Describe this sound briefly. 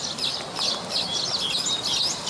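Birds calling in a meadow: a dense, continuous run of short high chirps.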